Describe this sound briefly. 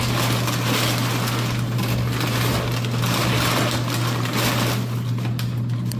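Black-and-white tegu lizard burrowing through crumpled brown packing paper and against cardboard boxes.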